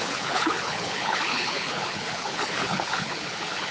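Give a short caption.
Water sloshing and trickling as a monkey wades and swims through shallow water.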